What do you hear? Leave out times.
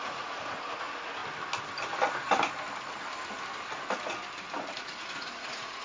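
S-Helper Service S-gauge model diesel locomotive and its freight cars running around a small loop of track: a steady whirring of motor and gears.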